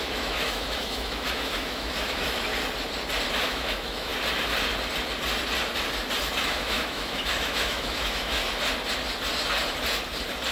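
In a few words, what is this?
freight train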